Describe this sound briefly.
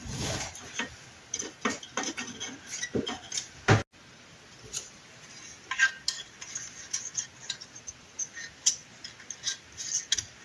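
Small plastic-and-metal clicks and taps as 1/24 scale model kit parts are handled: plastic wheels, a thin metal axle and the plastic chassis.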